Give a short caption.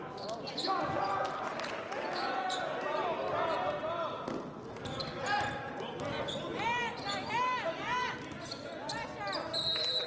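Basketball game in an echoing gym: a ball bouncing on the court, shoes squeaking and players and the bench shouting.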